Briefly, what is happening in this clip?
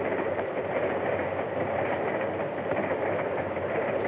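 Steady running noise of a moving train as heard inside a railroad car, on an early film soundtrack.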